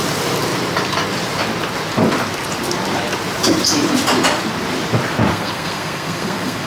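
Large steel pot of water at a rolling boil, a steady hiss and bubbling, with a few sharp knocks in the middle.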